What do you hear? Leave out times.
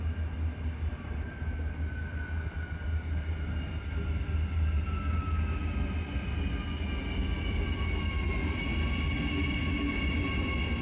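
Adelaide Metro 4000-class electric multiple unit approaching and pulling into the station: a steady low rumble.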